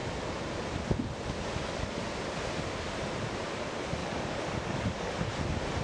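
Ocean surf breaking: a steady wash of noise, with wind rumbling on the microphone underneath.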